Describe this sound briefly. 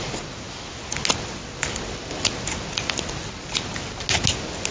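Scissors cutting a plastic drinking straw.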